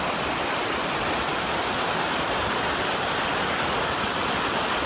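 Steady, faint rushing noise with no distinct events, swelling slightly toward the end.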